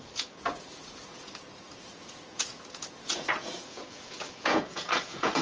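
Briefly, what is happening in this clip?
Sharp clicks and light knocks of composite pole sections and tape being handled on a wooden workbench.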